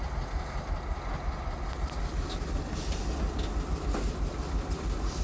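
A vehicle engine idling with a steady low rumble. A few faint clicks and knocks come through, around two and four seconds in.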